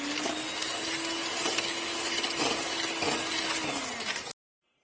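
Takada electric hand mixer running, its beaters whisking eggs and sugar in a stainless steel bowl: the motor speeds up at the start, holds a steady hum and whine with a few clicks of the beaters against the bowl, then winds down shortly before four seconds and cuts off suddenly.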